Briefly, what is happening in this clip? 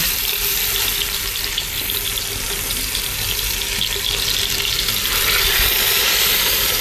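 Pork fillet searing in hot oil in a Dutch oven.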